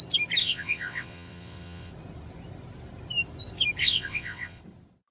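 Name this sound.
meadowlark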